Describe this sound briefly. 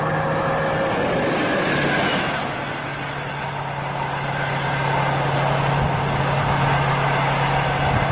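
Locomotive-hauled passenger trains of Corail coaches rolling past on the rails.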